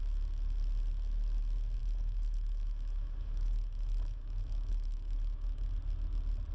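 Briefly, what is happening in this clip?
Off-road vehicle engine running steadily while riding a rough dirt trail, heard as a heavy, fluttering low rumble with scattered knocks as the vehicle bounces along.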